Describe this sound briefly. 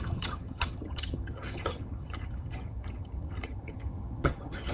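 Close-miked eating of fish curry and rice by hand: wet chewing, lip smacks and the squish of rice and gravy being mixed in the fingers.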